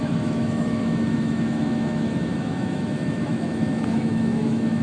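Airliner cabin noise during the climb after takeoff: steady engine and rushing-air noise with a steady low drone.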